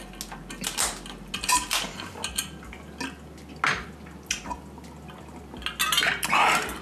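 Snow crab legs being broken apart by hand: scattered sharp cracks and clicks of shell, with a longer, louder crunching stretch about five and a half seconds in.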